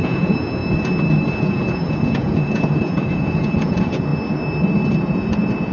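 Ship-to-shore container crane running as its spreader is lowered on the hoist ropes, heard from the operator's cab: a steady low mechanical rumble with a thin steady high whine and scattered light ticks.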